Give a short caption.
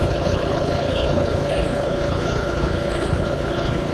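Pressure washer running steadily.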